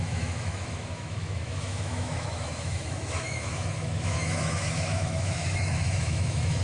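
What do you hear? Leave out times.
Freight train rolling past, wagon wheels running over the rails with a steady low hum.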